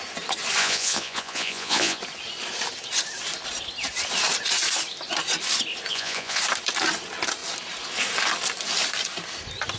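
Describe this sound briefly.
Drawknife stripping bark from a round log.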